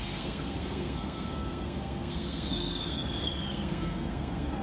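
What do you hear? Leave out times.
Double-deck electric suburban train pulling out of a station: traction motors whining and rising in pitch as it gathers speed, wheels rolling.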